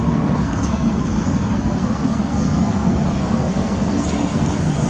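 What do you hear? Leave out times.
Steady rumble of passing road traffic, with short high chirps scattered through it.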